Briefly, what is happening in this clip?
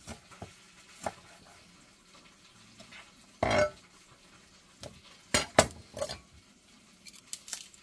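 Chef's knife chopping red onion on a wooden cutting board: scattered single knocks of the blade on the board, irregularly spaced.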